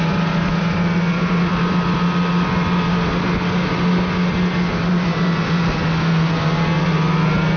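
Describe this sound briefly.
Snowmobile engine running steadily under way.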